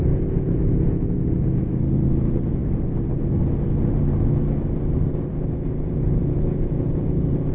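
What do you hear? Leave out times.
Aprilia Tuono V4's V4 engine with an SC Project slip-on exhaust, running under way at fairly steady revs, its pitch drifting gently up and down.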